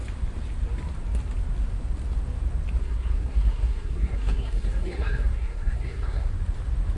cologne, stadtgarten, soundmap, hauptweg, ende
stereofeldaufnahmen im september 07 mittags
project: klang raum garten/ sound in public spaces - in & outdoor nearfield recordings
hauptweg, ende gilbachstrasse